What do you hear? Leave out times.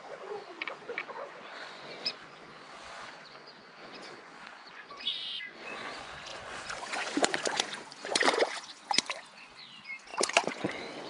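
A hooked bass splashing and thrashing at the pond's surface as it is played in on a tenkara rod: a string of short, irregular splashes.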